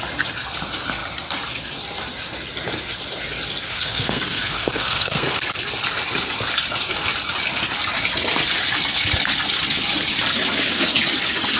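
Water running and splashing steadily from a stone wall fountain, growing louder in the second half, with one sharp click about five and a half seconds in.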